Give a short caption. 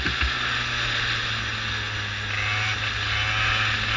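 Go-kart engine running at steady high revs.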